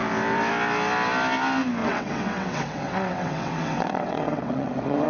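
Race-prepared Audi 50 hatchback's four-cylinder engine revving up, then dropping sharply in pitch about two seconds in. It holds steady at lower revs through a tight corner and starts to rise again at the end.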